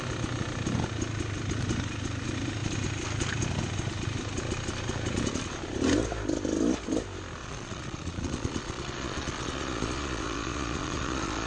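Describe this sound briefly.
Two-stroke dirt bike engine running at low, gently varying revs on a rough trail, with the clatter of the bike over the ground and a few louder knocks late on.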